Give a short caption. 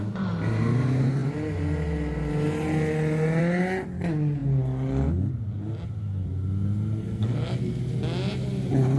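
Car engine revving at a drag-strip start line.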